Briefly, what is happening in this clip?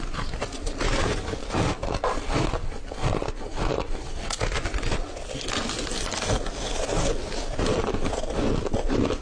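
Frozen shaved ice being bitten and chewed, crunching and crackling between the teeth in a dense, unbroken run of cracks.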